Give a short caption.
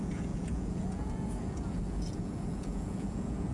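Cabin noise of an Airbus A320 on its landing rollout, heard from inside the cabin: a steady, loud rumble of engines and wheels on the runway, with the spoilers deployed.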